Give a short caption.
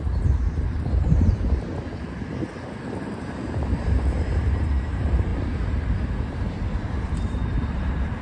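Steady city road traffic: a background of car and bus engines and tyres with a low rumble, rising and falling a little as vehicles pass.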